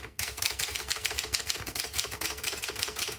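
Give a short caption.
Fast typing on a 1958 Adler Special manual typewriter: a rapid run of type bars clacking onto the paper, in long bursts broken by a few brief pauses.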